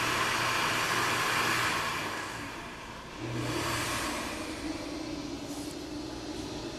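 Acorn all-in-one sink's built-in hand dryer blowing air over a steady motor hum. It eases off about two seconds in and switches on again about a second later as a hand moves back under the spout.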